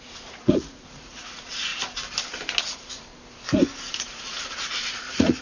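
Pages of an old paper booklet being turned by hand: dry paper rustling and flicking, broken by four short dull thumps.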